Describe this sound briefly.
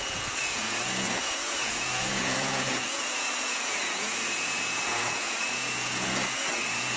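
Parkside PKSA 20-Li B2 20 V cordless electric chainsaw cutting through a thick log, under heavy load. The motor's whine keeps dipping in pitch and recovering as the chain bogs in the wood.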